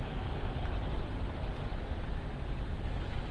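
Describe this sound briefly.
Steady city traffic noise: cars and heavier vehicles running on a busy road, a constant rumble with no single vehicle standing out.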